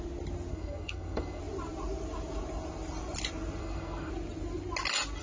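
Small sharp clicks and taps of tweezers and a phone's circuit board being handled during disassembly, with a short, louder clatter of several clicks about four and a half seconds in.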